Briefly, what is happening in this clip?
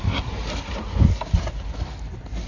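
A few dull knocks and scrapes on a cardboard box, over a low rumble.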